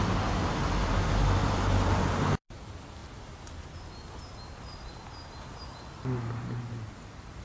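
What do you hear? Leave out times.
Street traffic noise with a steady low engine hum.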